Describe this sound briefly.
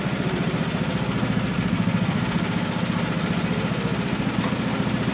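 Go-kart engine idling steadily.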